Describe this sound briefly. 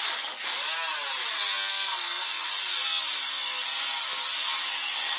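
Pneumatic cut-off tool slicing into the sheet steel of a rusted trunk lid: a high whine that sags in pitch as the disc is pushed into the metal and climbs again as it frees up. It stops and restarts several times.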